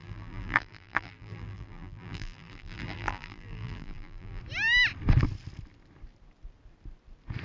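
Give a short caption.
A skier lying in deep snow: rustling of clothing and scattered sharp knocks of skis and poles.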